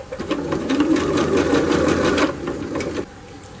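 Janome electric sewing machine stitching a seam at a steady speed, running for about three seconds and then stopping.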